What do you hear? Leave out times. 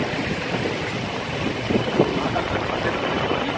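Pickup truck driving through deep floodwater: water washing and sloshing against the body in a steady rush, with a low engine hum at times.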